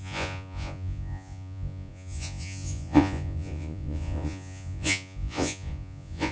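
A few light clicks and knocks of kitchen items being handled, spaced out over several seconds, over a low steady hum.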